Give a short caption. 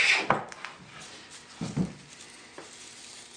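Hand plane with a sharp iron set for a heavy cut, taking thick shavings off a rough sipo mahogany board.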